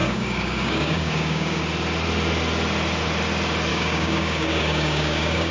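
Sonalika 750 tractor's diesel engine, fitted with a larger 61 no. turbo, revving up in the first second and then running steadily at high revs. A thin high whine climbs slowly in pitch over the engine.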